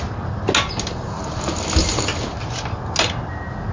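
Handling noise: a few sharp clicks and knocks, the loudest about three quarters of a second in and another near the end, with a brief rustle around two seconds, over a low steady hum.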